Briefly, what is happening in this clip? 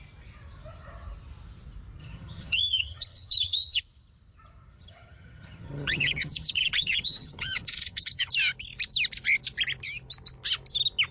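Female oriental magpie-robin singing.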